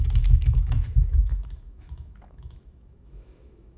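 Typing on a computer keyboard: a quick run of keystrokes with dull thuds for about the first second and a half, then a few scattered, quieter key clicks.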